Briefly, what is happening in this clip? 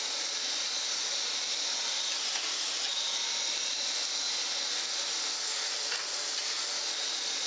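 Surface grinder wheel grinding across a straight edge: a steady hiss of the abrasive wheel cutting metal, with a faint hum of the machine under it. Each pass takes down a little more of a taper left from milling, to grind the surface flat.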